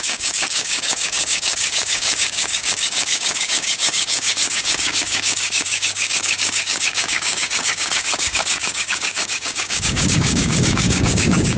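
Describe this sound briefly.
Wooden hand-drill spindle spun rapidly back and forth between the palms, its tip grinding in the notch of a hearth board: a fast, steady rasping friction, worked to raise an ember for a fire.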